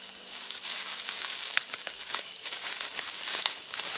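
Bubble wrap crinkling and rustling as it is handled, with scattered sharp crackles.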